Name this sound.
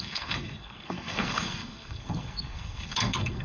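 rowboat oars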